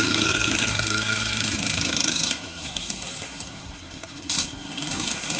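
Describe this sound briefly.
Honda Express NC50 moped's small two-stroke single-cylinder engine running steadily as it is ridden.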